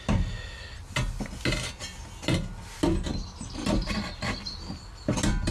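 Cast-iron fire grate knocking and clinking against the firebox of a small multi-fuel stove as it is worked into place, a string of about nine irregular knocks, some with a short metallic ring.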